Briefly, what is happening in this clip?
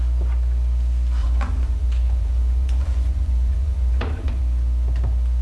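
Loud, steady low electrical mains hum, with a few scattered knocks and clicks as the acoustic guitar is handled and lowered onto its stand.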